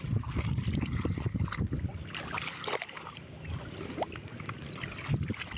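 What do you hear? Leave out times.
Legs wading through muddy, flooded rice-paddy water: irregular sloshing and splashing as the feet move and the hands dip into the mud.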